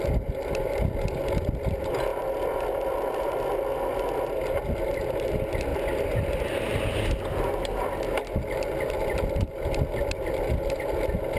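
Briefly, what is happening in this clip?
Riding noise of a bicycle on an asphalt road, picked up by a camera mounted on the bike: a steady rushing noise with frequent small knocks and rattles.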